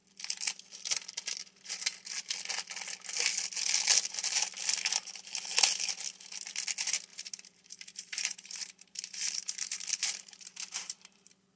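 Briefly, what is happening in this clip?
Thin plastic wrapping on a CD case being torn off and crinkled.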